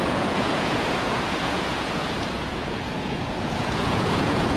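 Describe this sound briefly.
Small sea waves breaking and washing up the shore at the water's edge.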